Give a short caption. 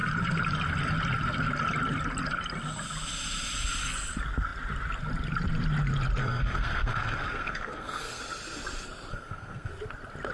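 Scuba diver breathing through a regulator, heard underwater.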